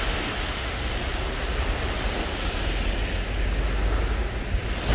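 Steady wash of sea waves on the beach, with a low rumble of light wind on the microphone.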